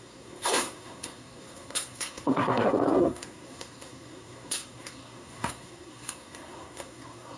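Blue painter's tape pulled off its roll with one short rasping rip about two and a half seconds in, surrounded by light single clicks and taps as the tape is handled and pressed down onto a veneer piece.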